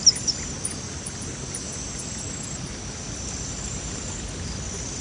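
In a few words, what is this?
insect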